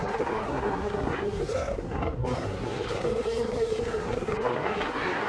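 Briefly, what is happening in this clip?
Electric motor and propeller of an FPV model aircraft whining at a steady pitch, heard from the onboard camera.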